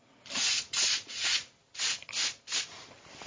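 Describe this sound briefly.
Aerosol can of Tectyl anticorrosion fluid hissing through its red extension tube in a string of about a dozen short squirts with brief gaps, as the fluid is worked onto the screw threads in a wheel-arch liner.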